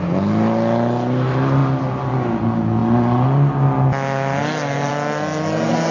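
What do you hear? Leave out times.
Autocross car engines revving hard through a gravel corner, their pitch rising and falling with each throttle change.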